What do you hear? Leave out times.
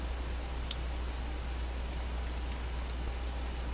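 A few faint, scattered computer mouse clicks over a steady low hum.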